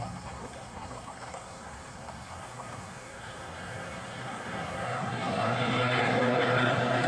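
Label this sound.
airplane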